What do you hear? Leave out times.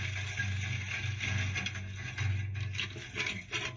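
Off-road 4x4 driving along a rough, rutted gravel track: a steady engine drone under constant rattling and scraping of the vehicle over the stones.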